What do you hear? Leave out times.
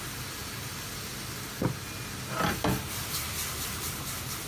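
Food frying in a hot pan on a gas burner, with sharp metal clanks and taps of a utensil against the pan.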